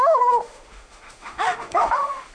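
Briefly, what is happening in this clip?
Hunting hounds baying at a mountain lion they have treed, a steady run of loud pitched bawls and barks, one after another.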